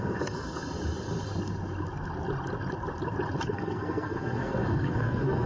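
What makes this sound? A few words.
scuba regulator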